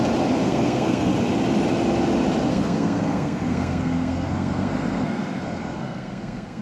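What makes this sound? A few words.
backhoe loader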